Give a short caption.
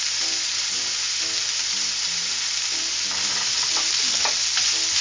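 Sliced onions and maitake mushrooms sizzling in a coated frying pan while being stirred with a wooden spatula.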